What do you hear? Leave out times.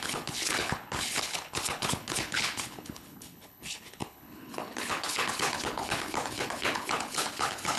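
A deck of tarot cards being shuffled overhand by hand.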